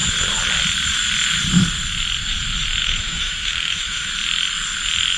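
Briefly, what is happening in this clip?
A chorus of frogs calling over steady insect trilling in a rice paddy.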